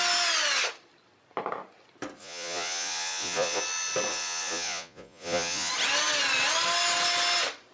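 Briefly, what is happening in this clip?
Power screwdriver with a Phillips bit backing out the power supply's mounting screws from a steel PC case.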